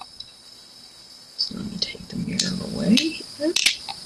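A few sharp clicks of hands and fingernails handling a small acrylic mirror piece, over a low mumbled voice in the second half.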